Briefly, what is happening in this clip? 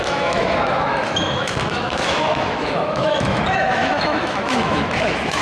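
Badminton rackets striking a shuttlecock again and again in a rally, sharp hits ringing in a large wooden-floored gym hall.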